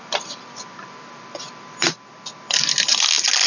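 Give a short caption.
Hockey card pack wrapper being torn open and crinkled by hand.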